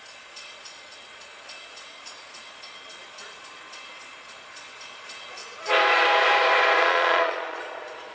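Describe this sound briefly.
Amtrak passenger train's air horn sounding a sequence of chime blasts as the train approaches.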